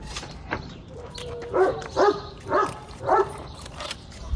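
A dog barking: four short barks in a row, about half a second apart.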